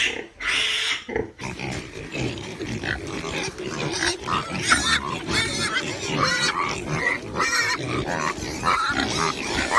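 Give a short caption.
Piglets squealing in high-pitched bursts as they nurse at a sow.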